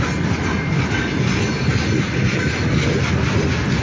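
Loaded freight train of boxcars rolling past: a steady rumble and clatter of steel wheels on the rails.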